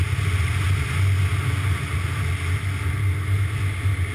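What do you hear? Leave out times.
Snowmobile engine running at speed along a trail.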